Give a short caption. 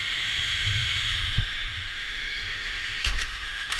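Zipline trolley pulleys running along the steel cable.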